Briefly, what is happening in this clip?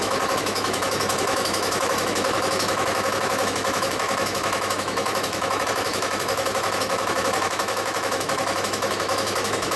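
Film projector running.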